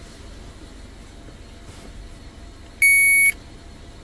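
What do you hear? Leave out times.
Handheld power-probe circuit tester beeping as its tip touches a wire.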